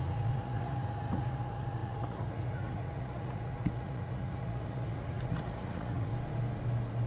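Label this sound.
hum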